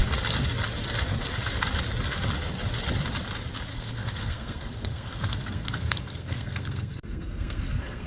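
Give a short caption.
Grass fire crackling and popping as it burns through dry grass, over a steady low rumble.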